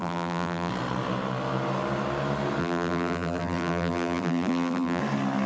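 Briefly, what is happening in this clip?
Several racing go-kart engines, Briggs & Stratton Animal single-cylinder four-strokes, running together. Their pitch repeatedly rises and falls as the karts accelerate and back off around the track.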